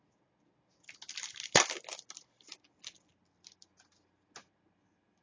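Trading card pack wrapper crinkling as it is torn open and handled, a dense crackling burst with one sharp crack about one and a half seconds in, then a few scattered crinkles.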